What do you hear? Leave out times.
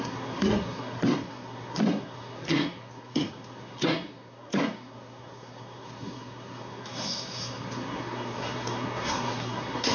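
Chef's knife chopping a jalapeño pepper on a plastic cutting board.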